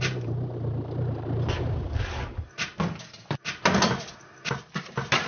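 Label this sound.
hum and knocks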